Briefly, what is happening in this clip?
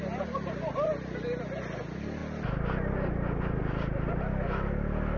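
Heavy low rumble of vehicle engines working through a rocky stream crossing, mixed with running water, with people calling and shouting over it. The sound changes abruptly several times.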